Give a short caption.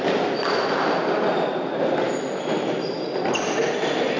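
Table tennis ball clicking off the bats and the table during a rally: a string of sharp, irregular clicks over a steady din from the hall.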